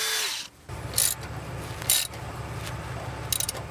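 Cordless drill running as it bores through thick sheet steel with an oiled bit, stopping about half a second in. Then a low steady hum with a few light metallic clicks as bolts and the bracket are handled.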